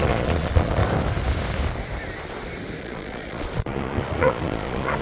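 Wind buffeting the microphone over the rush of breaking surf. After a cut about four seconds in, two short calls stand out over the surf.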